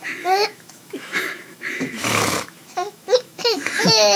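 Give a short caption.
An infant laughing and babbling in short high-pitched squeals and breathy bursts, with brief pauses between them.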